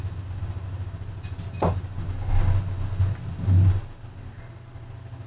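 Low steady hum with a sharp click about one and a half seconds in and a softer thump about three and a half seconds in: handling noises.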